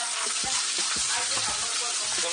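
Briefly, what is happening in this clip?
Chicken leg quarters frying in a skillet, the oil sizzling and popping steadily.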